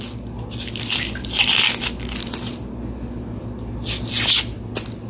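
Dry, papery skin of a sweet onion being torn and peeled off by hand: several short crackling tears with pauses between them.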